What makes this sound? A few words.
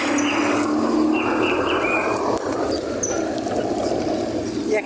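water leak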